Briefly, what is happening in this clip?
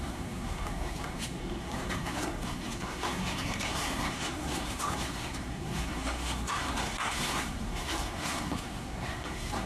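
Hands handling and fitting a foam model-plane wing onto its fuselage.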